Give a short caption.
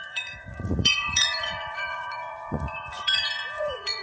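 Metal tube wind chimes ring as a golden retriever knocks them again and again.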